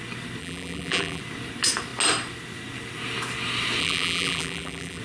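A man tasting hot sauce: a few sharp clicks in the first couple of seconds and one more near the end, with a soft, long breath out in the middle.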